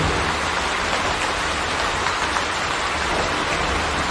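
Steady rainfall, an even hiss of rain on surfaces.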